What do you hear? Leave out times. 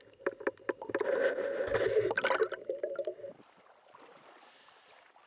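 Muffled gurgling and sloshing of stream water heard through a submerged action camera, thick with small clicks and knocks against the housing.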